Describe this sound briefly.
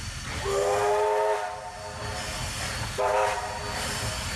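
Steam locomotive whistle.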